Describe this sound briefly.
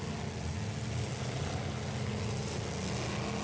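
Several V8 demolition derby car engines running and revving together, their pitch rising and falling as the cars accelerate and back off.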